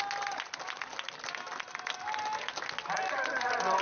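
Sparse crowd applause at a ballpark, many separate hand claps, for a batter who has just reached first base. Voices come through over it, strongest near the end.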